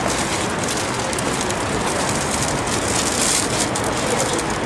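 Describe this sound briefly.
Cellophane wrapping on flower bouquets crinkling and rustling in a continuous, irregular crackle.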